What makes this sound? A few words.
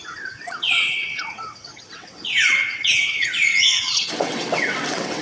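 animal calls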